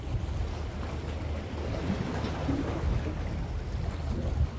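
Small ocean waves washing and splashing against the boulders of a rock breakwater, swelling about two seconds in, over a steady low rumble.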